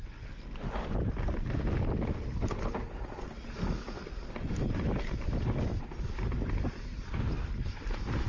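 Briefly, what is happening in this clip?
Wind buffeting the microphone and tyres rolling over dirt as a Santa Cruz Megatower CC full-suspension mountain bike runs downhill at speed, with frequent rattles and knocks from the bike over bumps. It eases off briefly a few times.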